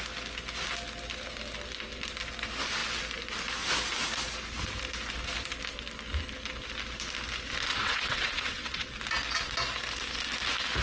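Water spinach frying in a pan of hot butter and cooking oil with browned garlic: a steady crackling sizzle. It gets louder in the last few seconds as the leaves are turned over with chopsticks.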